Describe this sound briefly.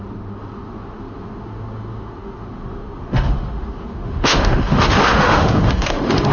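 Steady low rumble of a car on the road.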